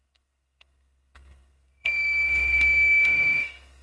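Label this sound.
multimeter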